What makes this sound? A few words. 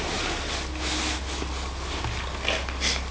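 rustling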